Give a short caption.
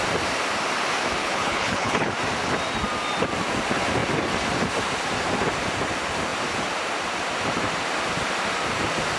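Ocean surf breaking and washing in a steady, loud rush, with wind buffeting the microphone.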